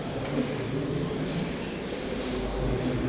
Freiberg, terra mineralia, Ausstellungsraum der Asteroiden - Freiberg, tterra mineralia, Ausstellungsraum der Asteroiden